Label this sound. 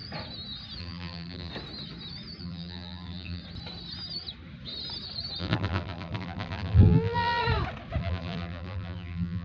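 pigeon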